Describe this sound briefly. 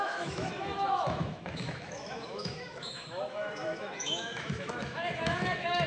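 Basketball bouncing on a wooden sports-hall floor during live play, with sharp irregular thuds among indistinct shouting and talk from players and spectators, all echoing in the large hall.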